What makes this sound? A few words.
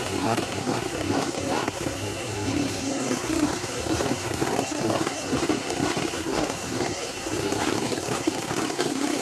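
hand mixer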